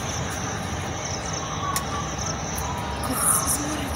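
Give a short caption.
Outdoor ambience of insects trilling steadily, over a low rumble.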